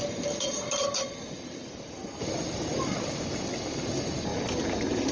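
Stainless steel camping cups clink against each other a few times. Then a wok of kimchi ramyeon boils hard, with a steady hiss of steam and bubbling.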